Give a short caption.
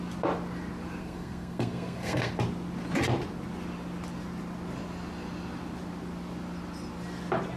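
Metal pressure cooker lid being twisted free and lifted off, with its pressure already fully released.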